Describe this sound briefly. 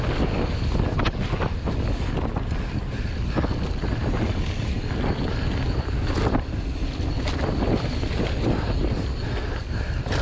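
Mountain bike descending a loose dirt trail at speed: wind buffeting the microphone over the rush of tyres on dirt, with frequent knocks and clatters as the bike rattles over bumps.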